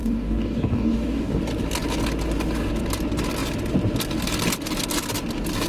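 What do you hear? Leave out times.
Car driving on a wet road in rain, heard from inside the cabin: a steady low engine and tyre hum.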